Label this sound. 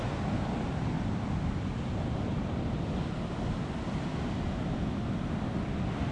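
ocean waves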